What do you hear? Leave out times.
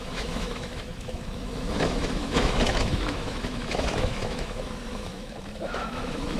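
Bicycle ridden over a gravel road: tyres crunching and the bike rattling over stones in many small knocks, with wind rumbling on the microphone. The loudness swells and falls with the riding.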